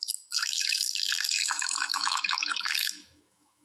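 Milk poured from a small jug into a glass mixing bowl onto cream cheese and melted butter. A couple of brief splashes come first, then a steady splashing pour from about half a second in, which stops about three seconds in.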